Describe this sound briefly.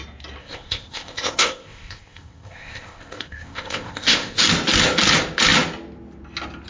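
Cordless impact driver hammering muffler bolts into a small engine's exhaust port.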